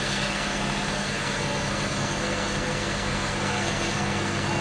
monheim, klappertorstr, fischräucherei - monheim, klappertorstr, fischräucherei, vakuum
bedienung der vakuum maschine zur fischverpackung
soundmap nrw - social ambiences - sound in public spaces - in & outdoor nearfield recordings
klappertorstr, fischräucherei weber